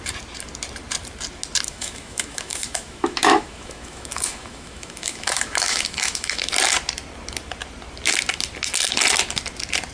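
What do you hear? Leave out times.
Foil wrapper of a Pokémon promo card pack crinkling as it is handled and cut open with scissors, in scattered sharp crackles and rustles with short quiet gaps.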